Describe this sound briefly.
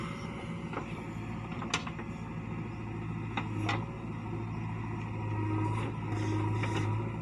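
JCB 3DX backhoe loader's four-cylinder diesel engine running steadily under digging load, its level shifting as the backhoe works, with a few sharp knocks along the way.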